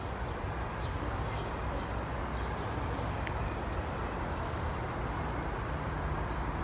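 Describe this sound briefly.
Steady, unbroken high-pitched drone of summer insects in the trees, over a low background rumble.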